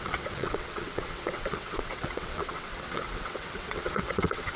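Trotters' hooves on a gravel track: irregular small clicks and crunches of steps, with louder strikes near the end.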